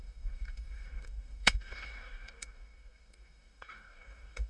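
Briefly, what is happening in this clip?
Shotgun shots.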